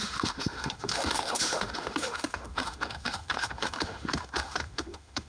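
Irregular knocks and taps, several a second, from a freshly landed snapper being handled on the hard boat surface.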